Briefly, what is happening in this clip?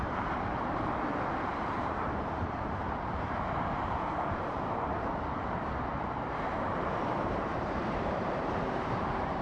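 Road traffic noise from a dual carriageway: lorries and cars passing at speed, a steady rush of tyre and engine noise that gently swells and eases as vehicles go by.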